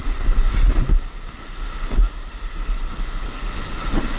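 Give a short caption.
Wind buffeting the camera's microphone in irregular gusts over the rushing of whitewater around a stand-up paddleboard gliding through broken surf.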